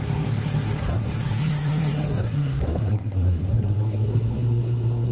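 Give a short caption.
Small open-top 4x4's engine labouring under load as it wades through deep muddy water.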